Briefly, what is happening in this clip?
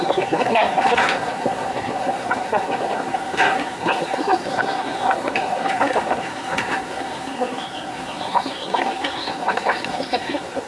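Chickens clucking, with scattered scrapes and rustles as handfuls of wood shavings are scooped out of a coop and dropped into a wheelbarrow.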